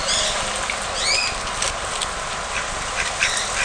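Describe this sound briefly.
Lop-eared rabbit tugging at and chewing dry straw.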